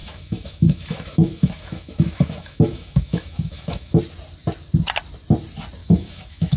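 Thin rolling pins knocking and rolling on flatbread dough over metal trays, an irregular run of dull thuds, two or three a second. A couple of sharper clicks come in the second half.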